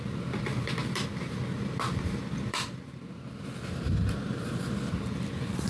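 Art supplies being handled in a wooden art box: a few light clicks, then two sharp clicks about a second apart, a dull low thump, and a short rustle near the end, over a steady low hum.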